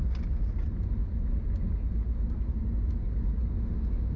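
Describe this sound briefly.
Cabin noise of an Airbus A320neo rolling on the ground: a steady low rumble from the engines and wheels, with a few faint clicks.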